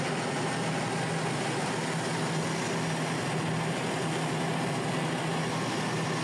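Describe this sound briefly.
Heavy farm tractor engine running steadily, heard from inside the cab as a loud, constant drone with a steady hum on top.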